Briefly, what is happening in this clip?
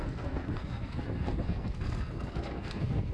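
Wind rushing over the action camera's microphone as a mountain bike descends a dry dirt trail, with a constant rumble from the tyres and frequent sharp knocks and rattles from the bike over bumps and stones.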